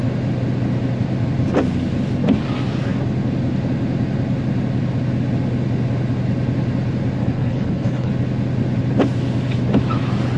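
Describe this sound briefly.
Road and engine rumble inside a vehicle on a gravel road, with a scattering of sharp knocks.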